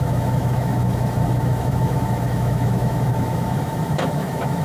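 A steady low mechanical hum with a faint steady whine, with a sharp click about four seconds in and a smaller one just after.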